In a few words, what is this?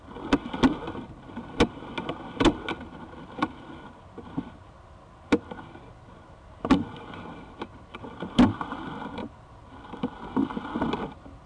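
sewer camera cable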